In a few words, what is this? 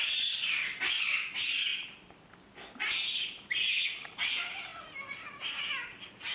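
baboon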